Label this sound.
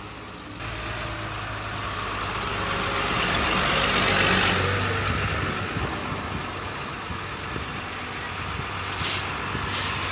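tractor engine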